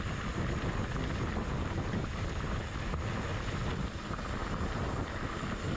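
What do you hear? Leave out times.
Steady wind rumble on the microphone of a cyclist's POV camera while riding a mountain bike.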